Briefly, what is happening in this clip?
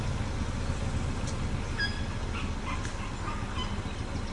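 A vehicle engine idling.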